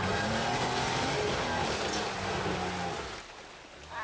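Jeep Wrangler JK's V6 engine revving under load as it climbs a steep dirt hill, with small rises and falls in pitch. It fades out near the end as the Jeep goes over the crest.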